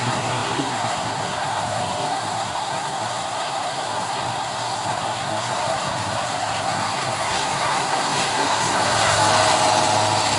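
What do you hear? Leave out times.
American Flyer S-gauge model trains, Santa Fe ALCO PA diesel sets, running around the layout: a steady rolling rumble of wheels on the track with a low motor hum.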